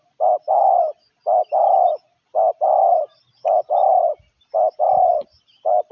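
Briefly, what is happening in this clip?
Spotted doves cooing.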